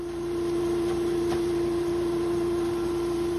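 Truck-mounted insulation removal vacuum running, pulling old attic insulation through the hose into its collection bag: a loud, steady hum at one pitch that swells in over the first half second and then holds.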